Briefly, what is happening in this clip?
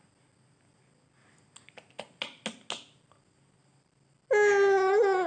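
Baby vocalizing: a few faint mouth clicks and breaths.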